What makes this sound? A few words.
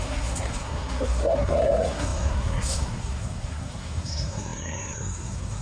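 pigeon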